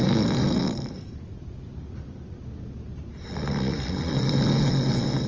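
A person snoring: two long snores, the first at the start and a longer one from a little past halfway to near the end, the second with a steady low drone.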